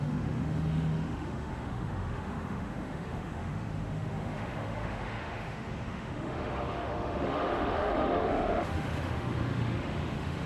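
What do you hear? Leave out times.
Jet airliner engines on landing approach.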